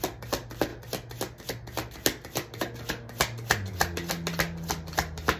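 A tarot deck being shuffled by hand: a quick, even run of card clicks, about six a second. A faint low hum lies underneath and shifts in pitch a little after halfway.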